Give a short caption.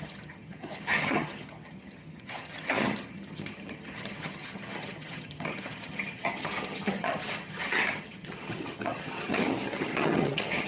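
Thin printed cardboard product box being cut and torn open by hand, with irregular sharp rips, crackles and knocks of cardboard, a few of them louder than the rest.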